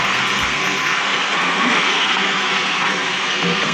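Slices of Spam sizzling in a soy sauce and sugar glaze in a frying pan, a steady hiss, as they are turned over with a spatula and fork.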